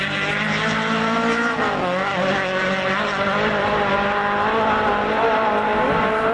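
Rally car engine running at high revs, its pitch dropping sharply about one and a half seconds in as it changes gear, then holding and climbing slightly.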